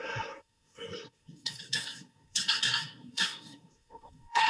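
Marker pen writing on a white board: a run of short scratching strokes, a few with a faint squeak, the loudest near the end.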